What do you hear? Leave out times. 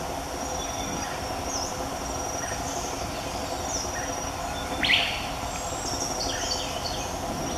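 Wild birds calling over a steady insect chorus: a continuous high insect trill and hum.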